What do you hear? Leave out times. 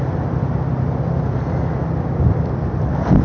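Steady low engine rumble over outdoor background noise.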